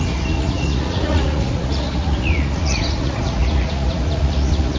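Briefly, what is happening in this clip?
Outdoor ambience.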